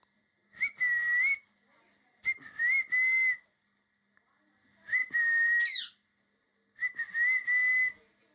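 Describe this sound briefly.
Whistling: a long series of short whistles on much the same pitch, each with a quick turn up or down, separated by short pauses.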